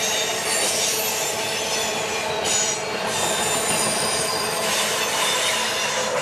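Covered hopper cars of a freight train rolling past on curved track with a steady clatter and thin, sustained wheel squeal. The train's rear locomotive, CP 8755, an ES44AC, passes in the second half.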